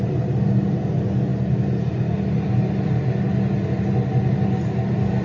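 Steady low rumble and hum, with a sharp click shortly before the end.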